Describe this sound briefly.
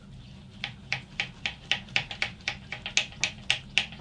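Hand crank of a 1967 WMW BT10/2 drill press being turned to lower the head down the column, the crank mechanism giving off sharp metallic clicks.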